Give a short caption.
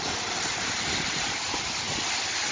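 Heavy rain falling steadily, a constant hiss, with cars passing on the wet road.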